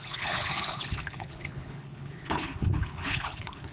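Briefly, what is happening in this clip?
Hands scrubbing a clay pot of small fish with salt.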